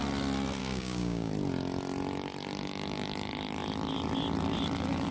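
Motorcycle engine running at low speed, its revs dropping over the first two seconds and then holding steady.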